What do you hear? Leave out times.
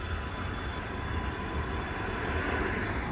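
Intermodal freight train rolling past.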